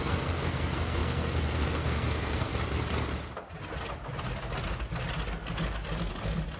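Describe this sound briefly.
Big twin-row radial aircraft engines, Wright R-3350 Duplex Cyclones, running steadily on test stands.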